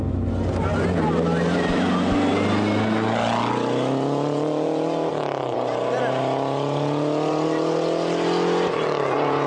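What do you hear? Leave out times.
Rally car engines revving hard as the cars pass on the stage, the engine note climbing and dropping again and again with the gear changes.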